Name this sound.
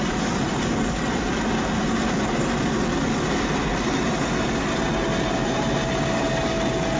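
train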